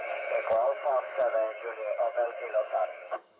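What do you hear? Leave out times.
FM amateur transceiver receiving the ISS voice repeater downlink: about five short transmissions of noisy, hard-to-understand speech, each cutting in and out abruptly with a squelch burst as it closes.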